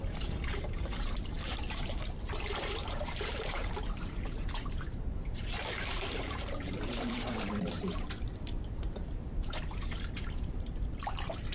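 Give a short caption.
Water sloshing and splashing in a steel basin as hands wash a small dog, with trickles and drips as water is scooped over its fur.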